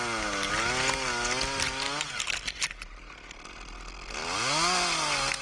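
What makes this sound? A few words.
chainsaw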